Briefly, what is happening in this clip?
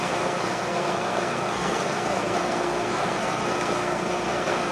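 Portable band sawmill's engine running steadily while the band blade cuts through a log, its sound shifting in character a few times.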